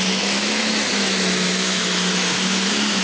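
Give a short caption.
Turbocharged diesel engine of an orange AGCO Allis Limited Pro Stock pulling tractor running flat out under load as it drags the weight sled.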